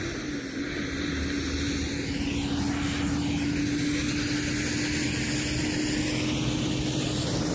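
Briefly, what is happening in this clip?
Propeller-driven light aircraft flying over.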